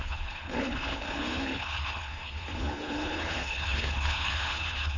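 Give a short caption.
Dirt bike engine revving up and down over and over as the bike is ridden hard along a trail, with wind buffeting the microphone.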